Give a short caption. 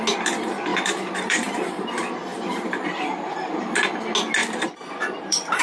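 Stainless steel pots and a lid clinking and knocking together as they are handled on a kitchen counter, with about ten sharp clinks spread irregularly over a steady background hum.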